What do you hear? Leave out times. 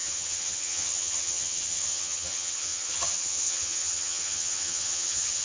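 Chicken pieces in masala sizzling faintly in a pan while being stirred with a spatula.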